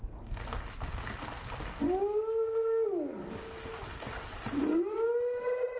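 A bucket of ice water pours and splashes over a woman's head, and she gives two long, held screams at the cold. The first scream falls off at its end; the second starts about four and a half seconds in and runs on past the end.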